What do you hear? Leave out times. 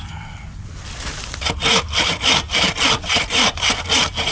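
Wooden frame saw cutting through a log by hand, with quick, even back-and-forth strokes in two runs separated by a short pause.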